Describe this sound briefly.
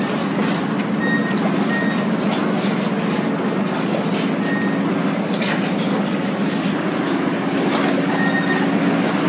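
Steady low rumble of engines at a container terminal while a tug pushes a container ship's hull.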